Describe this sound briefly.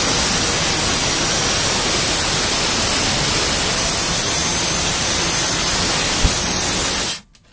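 Cordless angle grinder cutting thin sheet steel.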